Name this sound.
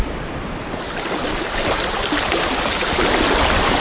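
river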